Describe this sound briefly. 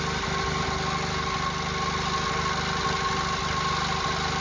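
J.A.P. Model 55 generator set's engine running steadily, driving its generator.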